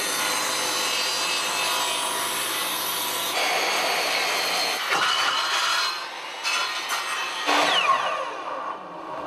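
Wood being sawn: a steady rasping that runs for about nine seconds with a few short breaks, then dies away, leaving a few light knocks near the end.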